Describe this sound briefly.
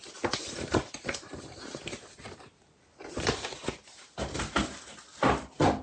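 Large cardboard PC-case box being opened and handled: irregular scraping, rustling and knocks of cardboard and foam packing.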